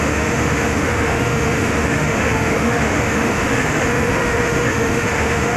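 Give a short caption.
Crane's diesel engine running steadily at one constant speed, with an even, unchanging hum.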